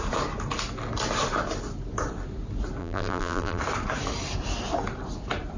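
A thin cardboard product box being opened and handled by hand: rustling and scraping of the card, with scattered small clicks and taps as the flaps are pulled apart.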